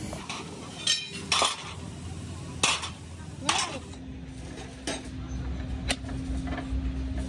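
Metal parts and tools clinking and knocking, with about seven sharp strikes spread unevenly over a low rumble. A steady low hum sets in about halfway through.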